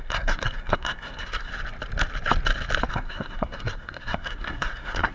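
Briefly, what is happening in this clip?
Mountain bike riding fast down a rough dirt trail: a steady buzzing rattle from the bike, broken by many sharp clicks and knocks as it hits bumps, over a low rumble.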